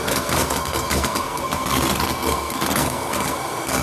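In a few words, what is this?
vacuum cleaner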